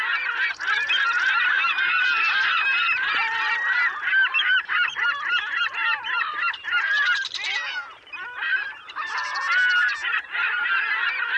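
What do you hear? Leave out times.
A flock of birds calling with honking calls.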